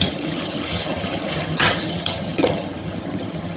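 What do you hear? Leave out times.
Scattered clicks and knocks of small toiletry bottles and containers being handled, picked up and set down.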